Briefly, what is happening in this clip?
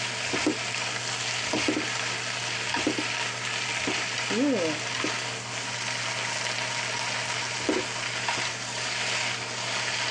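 Stir-fried udon with squid and bean sprouts sizzling in a hot frying pan as it is tossed with chopsticks and a fork.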